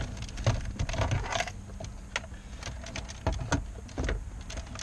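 Irregular clicks, taps and rustling of plastic dash trim and wiring-harness connectors being handled by hand behind a truck's dashboard, with the sharpest click about two and a half seconds in.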